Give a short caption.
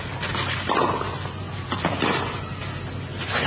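Tennis balls struck back and forth with rackets in a rally.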